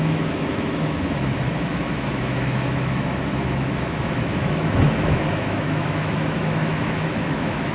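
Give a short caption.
Car driving, heard from inside the cabin: steady tyre and road noise with the engine running under it.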